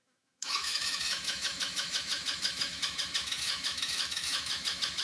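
Elstar 150cc quad bike's single-cylinder four-stroke engine being cranked on its electric starter, starting suddenly about half a second in with a fast, even chugging beat. It keeps turning over without catching, as petrol has yet to come through from the dry tank.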